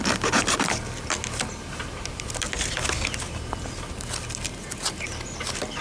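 Scattered light clicks and knocks at irregular intervals, the sharpest about half a second in, over a faint steady low hum.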